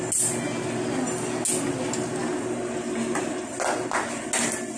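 Metal utensils clinking against cookware, five sharp clinks: one just after the start, another a little over a second later, then three in quick succession near the end, over a steady low hum.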